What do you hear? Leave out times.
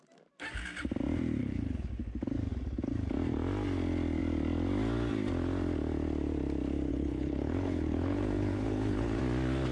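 Sport ATV engine running hard under throttle on a steep shale hill, its pitch rising and falling with the throttle.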